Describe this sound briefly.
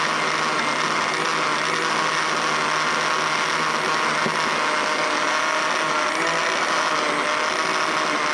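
Countertop blender motor running steadily at speed, blending a thick ice cream milkshake.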